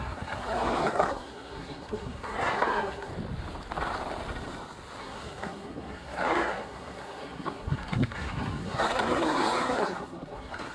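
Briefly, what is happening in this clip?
Skis carving down a snow slope.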